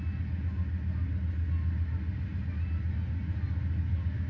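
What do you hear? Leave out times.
Diesel locomotives of a freight train, including a GE ES44AC GEVO, running with a steady low engine drone as they approach.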